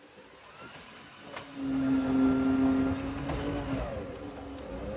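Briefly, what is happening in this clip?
Isuzu side-loader garbage truck.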